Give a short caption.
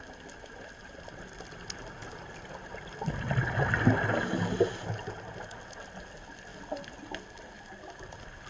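Underwater sound of a scuba diver breathing on a regulator.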